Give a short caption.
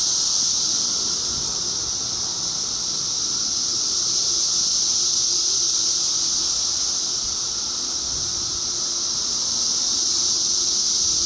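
Dense chorus of periodical cicadas from the 2013 Brood II emergence.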